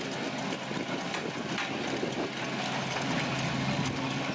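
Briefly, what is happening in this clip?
A threshing machine driven by a steam traction engine runs with a steady hum.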